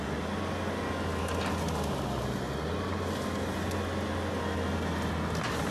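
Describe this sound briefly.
Diesel engine of a Bobcat compact track loader running steadily.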